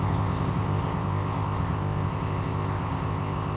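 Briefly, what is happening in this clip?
Piper Dakota's six-cylinder Lycoming engine and propeller droning steadily in cruise, heard from inside the cabin.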